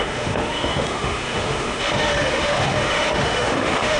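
Electric hand mixer running, its beaters churning through thick cookie dough in a mixing bowl, with a few clicks near the start.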